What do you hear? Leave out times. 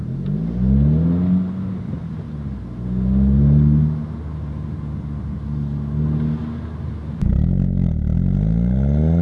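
Volkswagen GTI engine heard through a 3-inch Megan Racing catback exhaust while driving, its pitch climbing and falling again and again as the car accelerates and the revs drop.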